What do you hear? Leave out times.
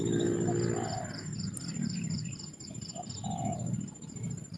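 A mix of birds calling.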